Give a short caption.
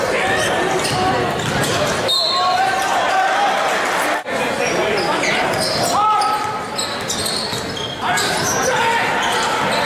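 Basketball game sound in a gym: crowd chatter and voices echoing in the hall, with the ball bouncing on the hardwood court.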